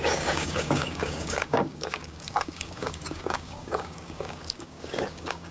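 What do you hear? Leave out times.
Close-miked mukbang eating sounds: chewing and biting into braised warty sea squirts (mideodeok) and noodles in spicy sauce, many small wet clicks and smacks.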